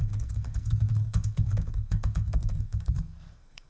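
Fast typing on a computer keyboard, a rapid string of keystrokes that stops about three seconds in.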